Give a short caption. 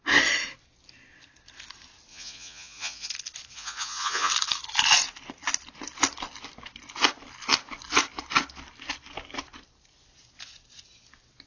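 Close-miked chewing of a bite of raw Spanish mackerel sashimi wrapped in crisp dried seaweed.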